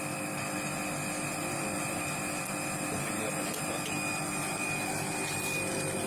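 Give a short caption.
Split air conditioner running in cooling mode: a steady mechanical hum with several constant tones.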